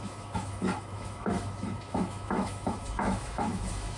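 Wooden spatula knocking and scraping against a frying pan in a quick, uneven run of taps, about three to four a second, as red curry paste is stir-fried in hot oil.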